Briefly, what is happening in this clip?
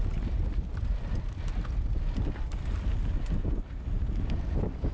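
Wind buffeting the microphone of a camera riding on a mountain bike, over tyre rumble on a bumpy dirt singletrack, with scattered clicks and rattles from the bike.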